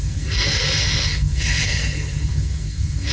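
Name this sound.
breathing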